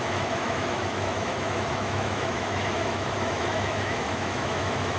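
Steady low mechanical drone of a machine running at an unchanging pace, with a constant hiss over it.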